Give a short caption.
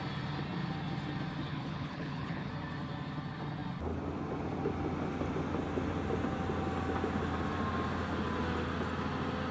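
Heavy diesel engine of earthmoving machinery running steadily at a constant pitch.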